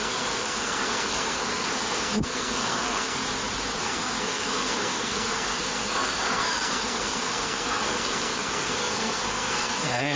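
Asian honey bees (Apis cerana) buzzing steadily around an open mini mating box, with a single sharp knock about two seconds in.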